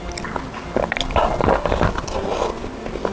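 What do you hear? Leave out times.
Close-up chewing and mouth sounds of a person eating spicy smoked beef (sei sapi) with rice, heard as quick, irregular clicks and crunches, along with fingers working the rice and meat on a banana leaf.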